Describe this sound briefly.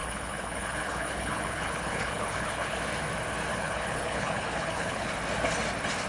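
Two ex-DB V211 diesel-hydraulic locomotives running in tandem, their engines growing steadily louder as they come up and pass close by, hauling a train of loaded flat wagons.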